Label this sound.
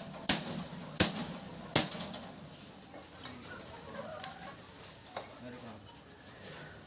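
hammer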